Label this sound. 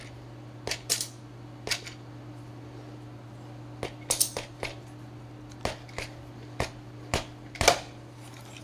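air pump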